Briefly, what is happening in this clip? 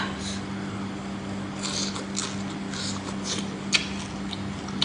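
A person chewing food close to the microphone: soft crunches, smacks and small mouth clicks.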